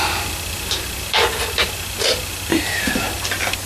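A few sharp clicks and light knocks, about six in four seconds, as a small refractor telescope's tube is handled and turned over in the hands.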